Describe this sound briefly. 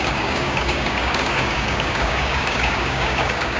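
HO scale model freight train rolling on the layout's track: a steady whir and rattle of the locomotive and cars, with many fine clicks of the wheels on the rails.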